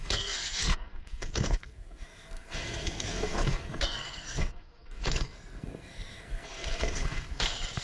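Stunt scooter's wheels rolling over concrete, a steady rumble broken by repeated sharp clacks and knocks from the deck and wheels hitting the ground.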